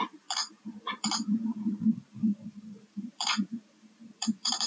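Computer mouse clicking about eight times, faintly and irregularly, some clicks in quick pairs, over a faint low hum.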